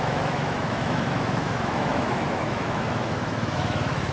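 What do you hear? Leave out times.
A motor vehicle running on a nearby road.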